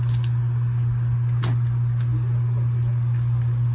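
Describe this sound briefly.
A steady low hum throughout, with a few light clicks from small objects being handled.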